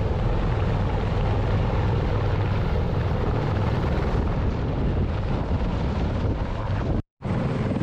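UH-1Y Venom and AH-1Z Viper helicopters' twin-turbine engines and rotors running as they come in to land, a steady dense rotor and turbine noise with a fast low beat. The sound drops out for an instant near the end and resumes much the same.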